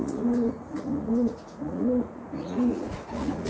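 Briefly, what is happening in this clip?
Racing pigeons cooing in their loft: a run of low coos, each rising and falling.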